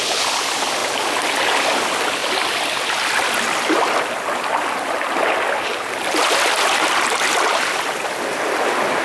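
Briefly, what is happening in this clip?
Ocean surf breaking and washing up the beach.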